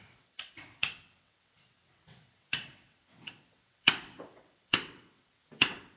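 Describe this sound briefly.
Caulking mallet striking a caulking iron, driving oakum into the plank seams of a wooden hull.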